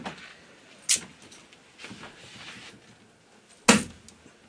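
A cloth money pouch set down on a table, landing with one sharp knock just under four seconds in, after a few lighter clicks and rustles.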